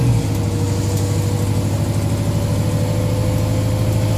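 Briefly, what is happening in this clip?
A New Flyer D60LF articulated diesel bus heard from inside its cabin as it drives.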